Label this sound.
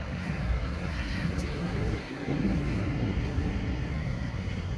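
truck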